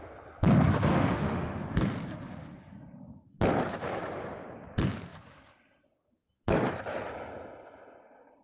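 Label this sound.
fireworks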